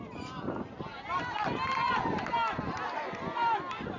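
Several people shouting and calling out at once across a football pitch, louder about halfway through and again near the end, with a few sharp knocks in the middle.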